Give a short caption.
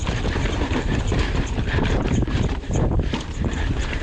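Mountain bike running fast down a rough trail: tyres on dirt and the bike rattling over bumps, with many quick knocks over a steady low rumble.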